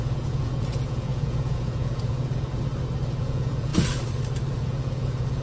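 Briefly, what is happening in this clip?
Steady low hum.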